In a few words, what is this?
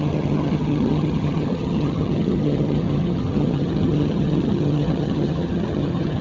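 rumble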